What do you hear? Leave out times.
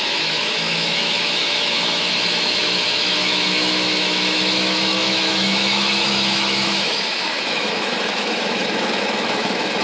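Mariner 2hp single-cylinder two-stroke outboard engine running in a test tank, its propeller churning the water.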